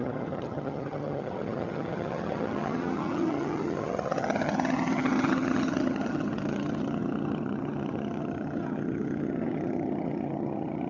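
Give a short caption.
DLE 55 single-cylinder two-stroke gasoline engine of a large radio-controlled Tiger Moth biplane in flight.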